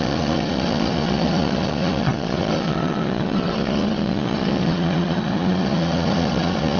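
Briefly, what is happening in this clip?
Heavy diesel engines of a Cat D6R bulldozer and a Cat 320D excavator running together in a steady, unbroken drone.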